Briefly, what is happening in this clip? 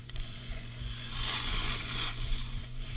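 Skis swishing and scraping over packed snow in a run of turns, the hiss swelling and fading with each turn.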